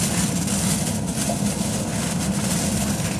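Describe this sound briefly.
Aluminium foil crinkling and rustling in irregular crackly bursts as it is folded and pressed around a roasting tray, over a steady low rumble.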